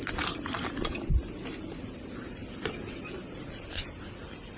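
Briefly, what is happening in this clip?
A steady high-pitched insect drone.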